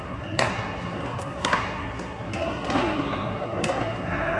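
Badminton rally: racket strings striking a shuttlecock in several sharp smacks, the loudest about half a second and one and a half seconds in, echoing in a large sports hall. Faint voices come in toward the end.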